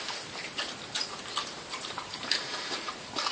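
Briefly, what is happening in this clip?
A dog chewing and eating a slice of dog cake off the floor: faint, irregular smacking and clicking of its jaws.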